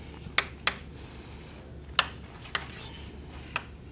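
Chalk writing on a blackboard: about five sharp taps and clicks of the chalk hitting the board at irregular intervals, with faint scratching between them.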